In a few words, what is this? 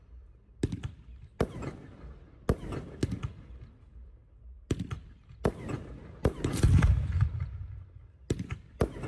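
fireworks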